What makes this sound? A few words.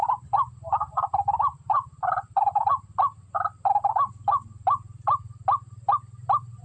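waterhen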